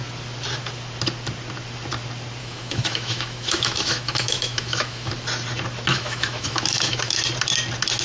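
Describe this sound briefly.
Small clicks and taps from hands and a small tool working on an RC scale truck's front steering knuckle and wheel hub.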